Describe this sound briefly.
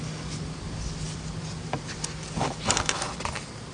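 Thunderstorm at night.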